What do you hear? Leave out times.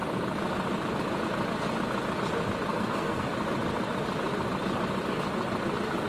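A truck's engine idling steadily.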